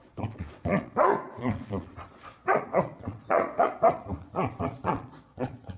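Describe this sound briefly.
Basset hound vocalizing in play.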